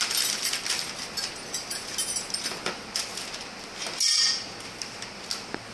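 Plastic parts bag rustling and crinkling as it is handled, with small hard parts clinking inside. One sharp, louder clack about two-thirds of the way through.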